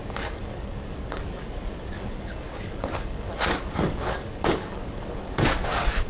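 Freestyle footbag play on a concrete sidewalk: soft taps of the bag against sneakers and shoe scuffs. A few scattered taps come early, several follow in quick succession from about halfway, and a longer scuffing burst comes near the end.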